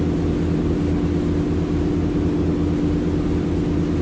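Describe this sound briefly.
Boat engine running steadily under way, heard from on board: a constant low hum that holds one pitch throughout.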